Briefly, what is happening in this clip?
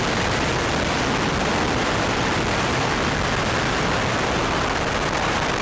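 SeaRey amphibian's pusher engine and propeller running steadily in flight, mixed with rushing air, heard from inside the cockpit as an even, loud roar.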